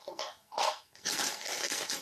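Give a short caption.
Newspaper wrapping crinkling and rustling as it is pulled open by hand around a plant.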